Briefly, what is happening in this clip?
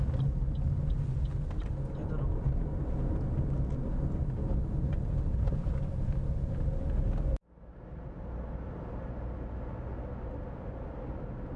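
Car driving on a road, heard from inside the cabin: a steady low rumble of engine and tyres with a steady hum.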